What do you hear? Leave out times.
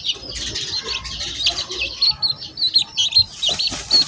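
Chicken sounds, most likely the chick peeping: a fast, continuous run of high peeps that never stops.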